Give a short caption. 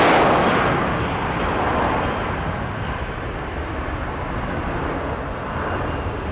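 Airbus A380's four Engine Alliance GP7200 turbofans at taxi power: a steady jet rumble.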